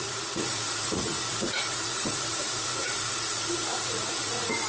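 A utensil scraping and knocking against a cooking pan tipped over a pot, about seven short knocks, the loudest about one and a half seconds in, over a steady low hum and hiss.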